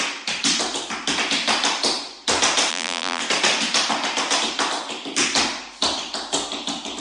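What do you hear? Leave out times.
Tap shoes striking a tap board in rapid, continuous runs of taps.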